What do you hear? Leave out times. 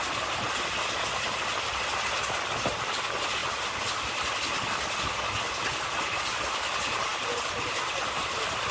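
Passenger express train coach running at speed, heard from the coach side: a steady, even rush of wheel-and-rail running noise.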